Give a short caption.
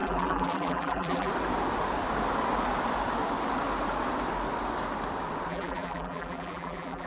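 Distant vehicle noise.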